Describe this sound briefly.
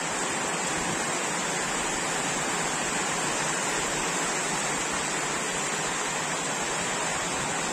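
Steady, even hiss of rain falling, at a constant level throughout.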